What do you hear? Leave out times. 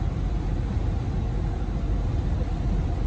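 Steady low engine drone and road noise heard from inside the cab of a Freightliner Cascadia semi-truck cruising at highway speed.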